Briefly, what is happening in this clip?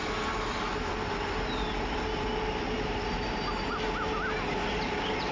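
WAG-9 electric locomotive hauling a goods train, approaching from a distance: a steady rumble with a level hum that slowly grows louder.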